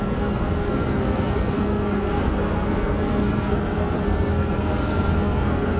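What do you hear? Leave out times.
Volvo B7TL double-decker bus with a Wright Eclipse Gemini body, heard from the upper deck while under way: a steady diesel drone and road noise, with a slight cooling-fan whine running through it as several steady tones.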